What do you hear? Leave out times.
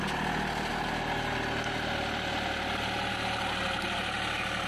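Deutz-Fahr 50 tractor's diesel engine running steadily as it pulls a laser land leveller through loose soil.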